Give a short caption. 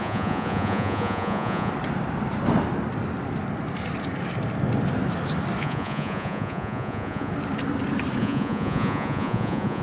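Highway traffic driving past.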